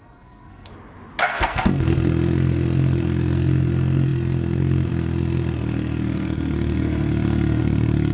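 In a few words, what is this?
motorcycle engine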